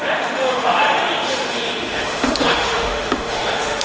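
Indistinct voices talking and calling out in a large sports hall, with a few short sharp knocks in between.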